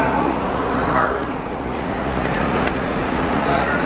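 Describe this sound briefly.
Busy shop background noise: indistinct chatter of other people's voices over a steady low hum, with no words clear enough to make out.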